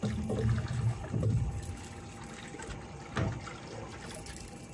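Water sloshing and trickling in uneven swishes, with one sharp knock a little after three seconds in.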